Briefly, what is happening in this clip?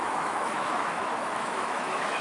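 Steady, loud street noise with no distinct events.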